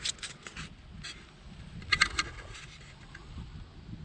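Low wind rumble on the microphone, with a few short scrapes in the first second and a brief squeak about two seconds in.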